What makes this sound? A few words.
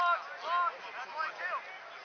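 voices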